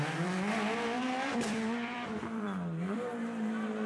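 Rally car engine revving hard, its pitch rising and falling, dropping about three seconds in and then held high and steady.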